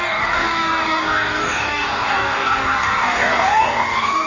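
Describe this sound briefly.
Several fire engine sirens wailing at once, their rising and falling tones overlapping out of step.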